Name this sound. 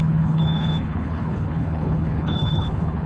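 engine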